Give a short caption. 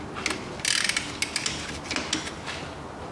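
Socket ratchet clicking in repeated bursts as a 24 mm socket unscrews the fill plug on a front differential housing.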